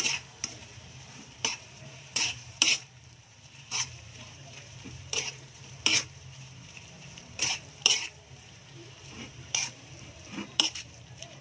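A spatula scrapes and clacks against a metal wok as thick, oily sautéed shrimp paste with pork is stirred, in irregular strokes about once a second. Faint sizzling of the frying paste runs underneath.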